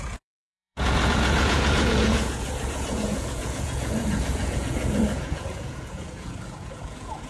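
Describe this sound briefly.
A farm tractor's diesel engine runs steadily while pulling a heavy trailer load.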